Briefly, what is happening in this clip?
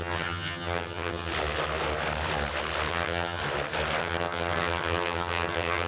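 ALIGN T-REX 700X electric RC helicopter flown hard in low aerobatics, including inverted passes: its main rotor blades beat and hiss over a steady pitched whine.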